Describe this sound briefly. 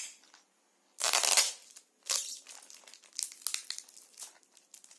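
Yellow plastic courier wrapping being torn and crinkled by hand off a small cardboard box, in irregular bursts of rustling and tearing.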